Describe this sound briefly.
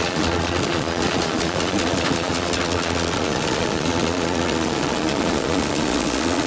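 Hotpoint front-loading washing machine's universal brush motor, wired straight to a variac at overvoltage, spinning the unbalanced drum flat out. The whole machine rattles and bangs in a fast, continuous racket over a high motor whine.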